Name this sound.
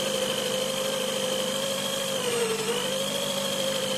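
electric drill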